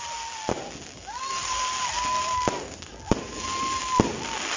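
Aerial fireworks: three long whistles, each cut off by a sharp bang as the shell bursts, and a further bang near the end.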